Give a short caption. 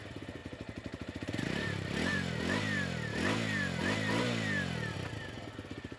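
TVS Sport BS6's 110 cc single-cylinder four-stroke engine revved from idle, heard at its exhaust silencer: a run of quick throttle blips, rising and falling.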